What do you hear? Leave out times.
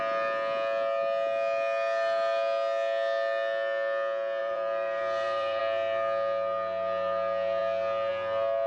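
Federal Signal Thunderbolt 1000T outdoor warning siren sounding its steady alert tone, the pitch held constant while the rotating horn sweeps around and the loudness swells and dips slightly.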